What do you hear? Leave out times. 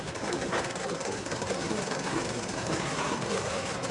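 Diesel switcher locomotive running under power as it approaches with its train: a steady mechanical clatter with a few sharp knocks.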